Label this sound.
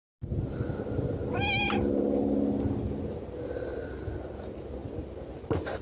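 cat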